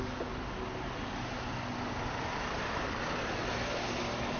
Lively corner of Raglan and Cope St, recorded with Zoom pro mic
New South Wales, Australia, 10 July, 22:20